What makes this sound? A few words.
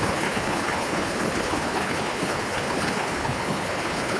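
rain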